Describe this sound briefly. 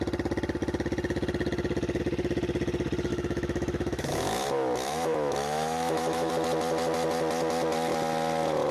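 Gladiator 200cc GP-2 motorcycle engine heard at its under-seat exhaust: idling.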